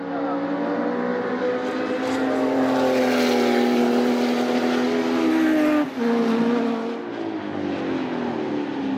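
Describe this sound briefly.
Porsche 935 race cars' turbocharged flat-six engines at full throttle on track, the pitch climbing steadily through each gear and dropping sharply at every upshift, several times over as cars pass and pull away.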